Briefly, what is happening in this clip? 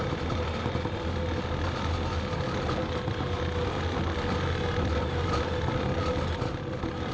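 Skid steer engine running steadily under load while carrying a loaded scraper pan, a constant low hum with a steady whine above it.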